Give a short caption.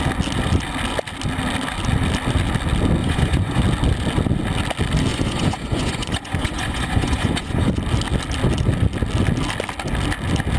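Wind buffeting the microphone of a camera on a road bike riding at racing speed, about 23 mph: a loud, low, unsteady rumble.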